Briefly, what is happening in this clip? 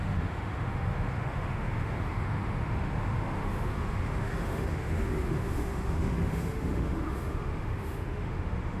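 Busy city street traffic: a steady rumble of passing cars and motorbikes.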